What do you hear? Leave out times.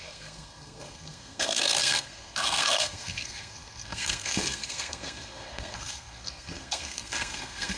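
Bricklaying work.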